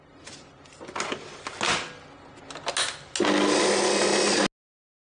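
Stand mixer being set going: a few mechanical clicks and knocks as the tilting head with its dough hook is lowered and locked, then the motor starts and runs steadily on the first speed with a low hum, cutting off suddenly after about a second.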